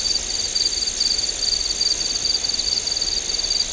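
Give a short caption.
Crickets chirping in a fast, even rhythm over a steady high-pitched insect drone.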